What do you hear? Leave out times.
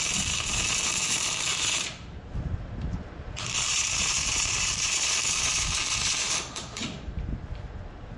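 Wire-feed (MIG) welding arc crackling and sizzling on steel, in three runs.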